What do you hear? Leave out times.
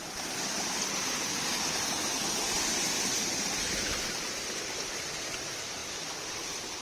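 Shallow mountain stream rushing and splashing over rocks, a steady hiss of running water.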